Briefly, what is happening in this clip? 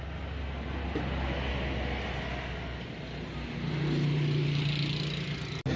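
A motor vehicle's engine running close by.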